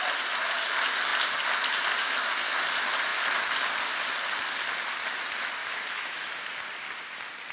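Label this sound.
applause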